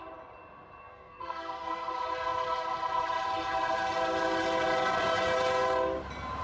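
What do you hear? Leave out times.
Union Pacific diesel locomotive horn sounding for a grade crossing: a short blast.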